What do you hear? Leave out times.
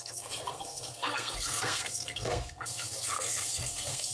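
Water poured from a plastic pitcher into a small glass aquarium, splashing onto the substrate.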